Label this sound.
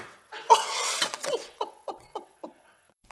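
laughter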